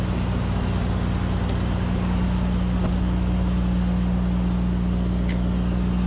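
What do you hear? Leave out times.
Heavy diesel engine idling with a steady low drone, typical of a semi-truck parked at a loading dock.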